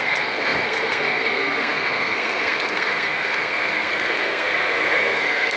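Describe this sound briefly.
Lionel O gauge model trains running on the layout's track.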